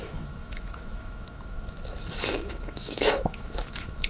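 Someone biting into and chewing fresh blackberries, with wet mouth sounds and small clicks. There are two louder chewing spells about two and a half and three seconds in, over a low steady hum.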